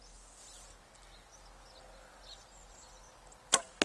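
A Bodnik Slick Stick wooden bow loosed: a sharp snap of the string at release near the end, then about a quarter second later a second sharp knock, the arrow striking the target. Faint birdsong in the background.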